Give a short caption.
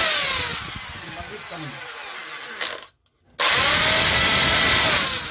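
Electric drill spinning a wire brush inside a tap body, scouring mud off the valve seat of a leaking tap.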